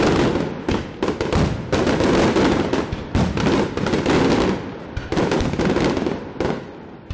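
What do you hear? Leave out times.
Aerial fireworks shells bursting in a near-continuous barrage: rapid, overlapping bangs with only brief dips between clusters. The bangs are loud enough to reach the phone microphone's limit on the peaks.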